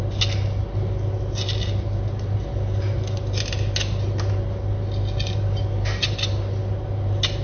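Large kitchen knife paring the skin off a lime: scattered short clicks and scrapes as the blade cuts through the rind, over a steady low hum.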